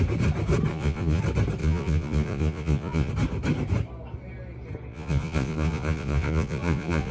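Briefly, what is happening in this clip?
Peeled ginger root grated on a metal box grater in quick repeated strokes.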